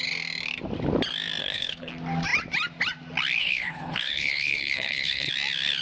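Bottlenose dolphin vocalizing with its head out of the water. It gives long wavering squeals, with a short burst about a second in and a few quick rising squeaks in the middle, before a long wavering squeal that stops shortly before the end.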